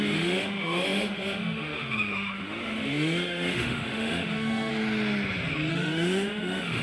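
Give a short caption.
Drift car engines revving hard, their pitch rising and falling again and again as the cars slide, with tyres squealing on the tarmac.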